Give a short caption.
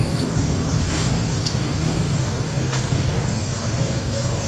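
Steady low outdoor rumble with no clear source.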